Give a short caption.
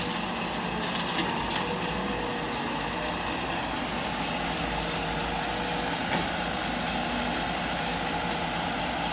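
A Caterpillar 312 hydraulic excavator's diesel engine runs steadily as the machine digs and loads soil into a small dump truck.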